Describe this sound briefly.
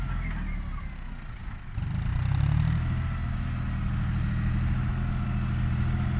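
John Deere 5045 tractor's three-cylinder diesel engine running under load as it pushes soil into a paddy bund.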